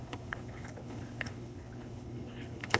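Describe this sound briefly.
Handling noise from a camera being picked up and carried.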